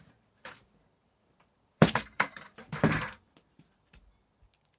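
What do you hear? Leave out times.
Dried pinto beans poured into empty plastic five-gallon buckets.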